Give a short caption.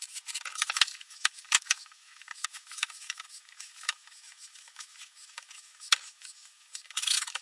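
Clicks, rattles and scrapes of screws and pine boards being handled, with a few short bursts of a Ridgid cordless drill driving Spax construction screws into the wood.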